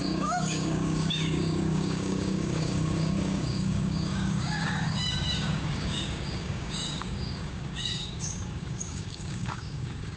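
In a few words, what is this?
bird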